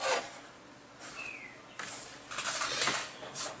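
Mechanical pencil and plastic ruler scraping and sliding on paper in a few short, scratchy strokes, the loudest about a quarter second in. A brief falling squeak comes about one and a half seconds in.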